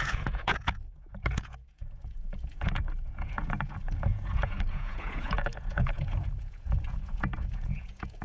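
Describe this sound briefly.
Underwater sound picked up through a camera's waterproof housing.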